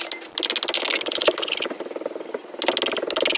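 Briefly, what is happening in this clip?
Petrobond casting sand being scooped with a metal scoop, tipped into a steel moulding flask and rammed down with a hand rammer: several stretches of scraping and crunching between quieter gaps, with scattered clicks and knocks.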